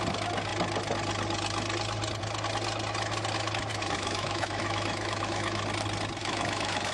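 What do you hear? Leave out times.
An engine idling steadily at an even, unchanging speed.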